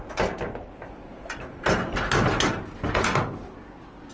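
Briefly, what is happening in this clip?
1956 VW Beetle steel door being rocked and pushed, knocking and clanking in a string of sharp hits as the hinge pins are worked down into its hidden hinges.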